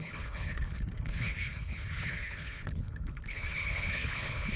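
Spinning reel being cranked to bring in line against a hooked fish, its gears giving a steady high whine that stops briefly twice when the winding pauses.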